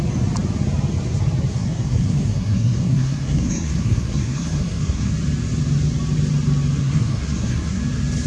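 Steady low rumble of an engine running, its pitch wavering slightly.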